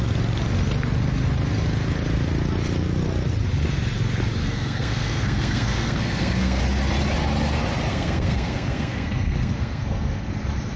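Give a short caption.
Street ambience of passing motor vehicles.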